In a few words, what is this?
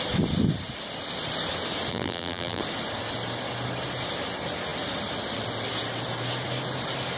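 bird flock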